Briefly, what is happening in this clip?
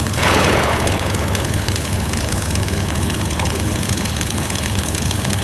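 Wire-feed welding arc on a mechanized welding carriage, crackling and hissing steadily over a low machine hum.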